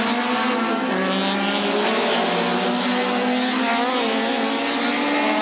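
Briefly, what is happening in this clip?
Racing touring-car engines running hard at full throttle. The engine note climbs steadily and drops back again and again as the cars change gear.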